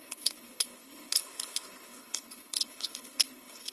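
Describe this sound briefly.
Kitchen knife slicing an onion on a bamboo cutting board.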